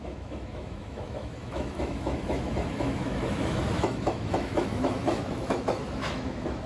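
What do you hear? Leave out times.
Freight train of Koki 106 container wagons rolling past, its wheels clacking sharply over the rail joints again and again.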